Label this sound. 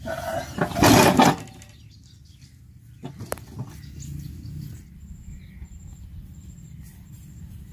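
birds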